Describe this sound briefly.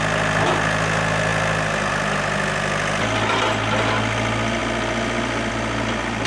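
Hyundai Robex mini excavator's diesel engine running.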